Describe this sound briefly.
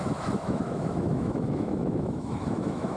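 Jet engines of a Boeing 737-900ER rolling down the runway after touchdown: a steady, rough rumble, mixed with wind buffeting the microphone.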